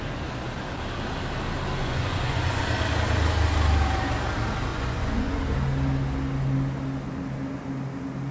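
A passing vehicle: a low rumble and rushing noise that builds to a peak about four seconds in and then fades. A low steady hum comes in after about five seconds.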